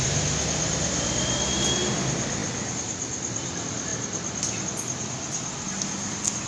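Motor vehicle engine running close by, a low rumble that fades away about two seconds in, leaving steady street hiss.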